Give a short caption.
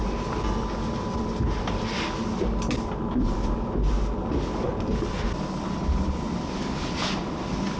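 A cloth wiping a kitchen countertop by hand in swishing strokes.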